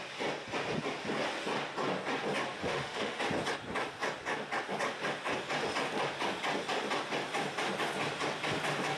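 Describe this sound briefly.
Steam locomotive starting a train.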